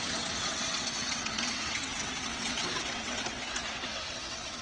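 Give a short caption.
Battery-powered ride-on toy jeep driving off: its electric drive whines and its plastic wheels roll over the ground. The sound starts suddenly and fades gradually as the jeep moves away.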